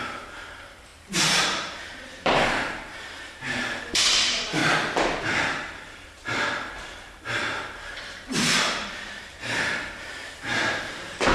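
A lifter's hard breathing and effort sounds with thuds, coming again and again about every second or so, as a plate-loaded barbell is pulled to overhead rep after rep; the sharpest knock comes about four seconds in.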